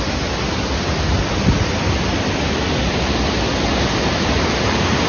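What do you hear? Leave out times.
Mountain stream rushing over a low weir and through rocky rapids: a loud, steady rush of water, the stream running high after rain.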